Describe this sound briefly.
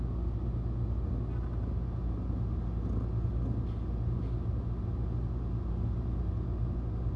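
Mother cat purring steadily while nursing her kittens, close to the microphone: a continuous low rumble.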